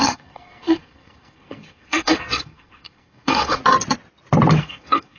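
A metal serving spoon clinking and scraping against a bowl as pieces of spinach chicken curry are served into it, in a handful of short bursts with a click near the end.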